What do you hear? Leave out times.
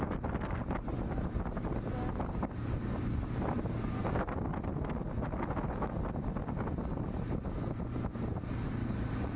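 Speedboat's outboard motor running steadily at speed under the load of towing a banana boat, with wind buffeting the microphone.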